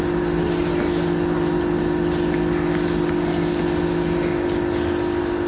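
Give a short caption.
Wire balloon whisk scraping and lightly clicking against a stainless steel bowl as it gently folds flour into whipped egg batter, a slow, soft stir.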